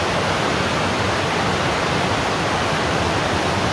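Steady rushing noise, an even hiss with no distinct events.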